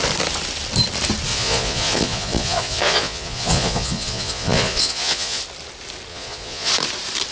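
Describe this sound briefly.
Plastic packing wrap and bubble wrap crinkling and rustling as wrapped items are unpacked from a cardboard box. Scattered sharp clicks and knocks run through it.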